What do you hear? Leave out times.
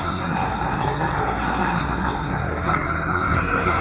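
Go-kart motor heard onboard while lapping, its pitch rising and falling with the throttle through the corners.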